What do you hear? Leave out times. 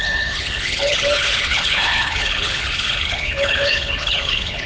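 Many birds chirping and singing together, dense high twittering throughout.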